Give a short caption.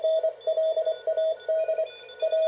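Morse code (CW) signal heard through a Ten-Tec 1056 direct-conversion receiver: a steady mid-pitched tone keyed on and off in dots and dashes over a hiss of band noise, with fainter signals keying behind it and a couple of brief clicks.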